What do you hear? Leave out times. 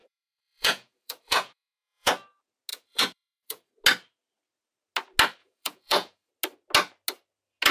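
Small magnetic balls clicking sharply as they snap into place, about twenty single clicks at an irregular pace.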